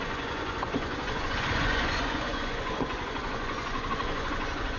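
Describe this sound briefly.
A vehicle driving off-road along a rough dirt track.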